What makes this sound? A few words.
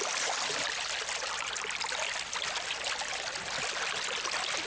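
stream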